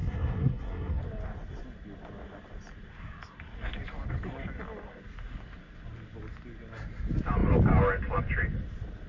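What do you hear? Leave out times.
Low, distant rumble of a Falcon 9 rocket climbing away after launch.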